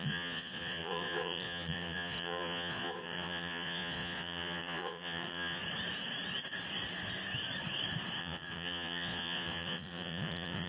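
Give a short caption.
Steady chorus of insects, several layered high-pitched trills.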